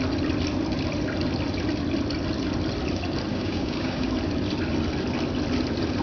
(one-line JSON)
{"title": "R. Cerca, Almada, Portugal - Fonte", "date": "2018-04-04 15:20:00", "description": "Água a cair da fonte da Casa da Cerca", "latitude": "38.68", "longitude": "-9.16", "altitude": "48", "timezone": "Europe/Lisbon"}